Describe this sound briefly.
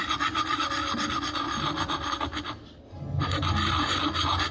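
Steel axe edge being sharpened by hand on the coarse side of a Lansky Puck, a round two-sided sharpening stone.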